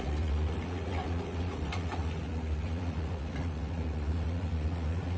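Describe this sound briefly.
Komatsu D85E-SS crawler bulldozer's diesel engine running steadily under load as it pushes broken rock.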